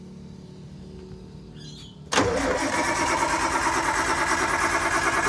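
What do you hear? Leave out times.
Nissan S13's turbocharged RB20 straight-six being started.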